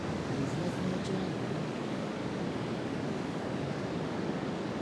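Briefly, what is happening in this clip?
Ocean surf breaking continuously on a sandy beach, a loud, steady rushing of waves and foam.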